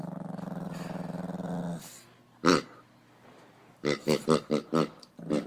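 A pug growling steadily at a rubber pig toy for about two seconds. It is followed by one loud short call a little under two and a half seconds in and a quick run of short, sharp calls over the last two seconds.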